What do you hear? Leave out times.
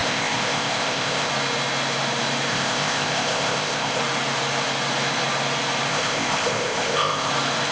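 Two-stage plastic recycling extruder line running steadily.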